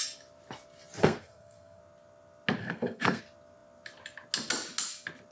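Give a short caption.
Sharp metallic clicks and clacks, in several short groups, as an LMT MWS (AR-10) upper receiver is handled and seated on the lower receiver and the takedown pins are pushed in. The pins go in easily, the fit now freed up.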